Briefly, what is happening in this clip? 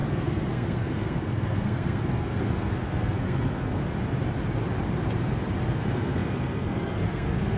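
Steady roadway traffic noise, an even rumble of passing vehicles.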